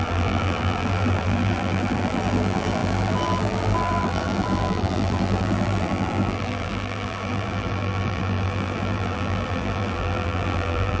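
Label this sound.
heavy machinery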